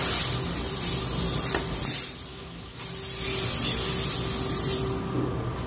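Scorpio YU-RV101 pneumatic blind rivet gun hissing compressed air. The hiss fades early, then comes back for about three seconds, with a short sharp click between the two hisses and another near the end.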